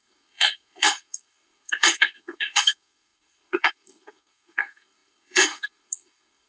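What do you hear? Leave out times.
Silicone spatula scraping and knocking against a stainless steel pan while stirring vegetables in gravy. It comes as about a dozen short, irregular scrapes and taps.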